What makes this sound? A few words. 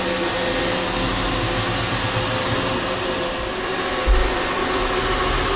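robot vacuum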